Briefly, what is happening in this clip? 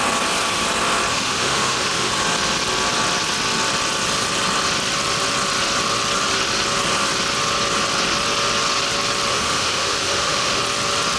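Race powerboat's engine running flat out at a steady pitch, heard from on board over a constant rush of wind and water.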